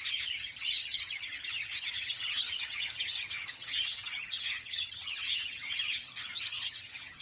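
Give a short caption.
A cageful of budgerigars chirping and calling together: many short, overlapping calls in a continuous chatter with no pauses.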